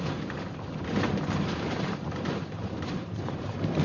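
Cabin noise of a vehicle driving over a rough, overgrown dirt track: an uneven rumble with scattered knocks and rattles.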